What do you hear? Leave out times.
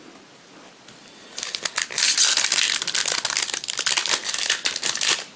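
Wrapper of a hockey card pack crinkling and tearing as it is ripped open, in two long stretches with a short pause between them.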